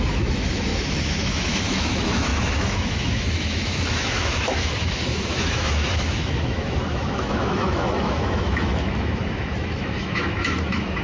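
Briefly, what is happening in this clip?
A heavy utility truck's engine running steadily at idle, a constant low rumble.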